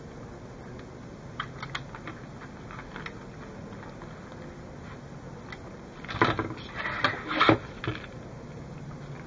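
Light clicks and rustles of hands handling thin hookup wires inside a plastic model hull, with a cluster of louder knocks and scrapes on the plastic between about five and a half and seven and a half seconds in.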